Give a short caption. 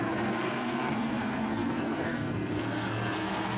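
A pack of SK Light Modified race cars running at racing speed around a paved short oval, their engines blending into one steady, loud sound.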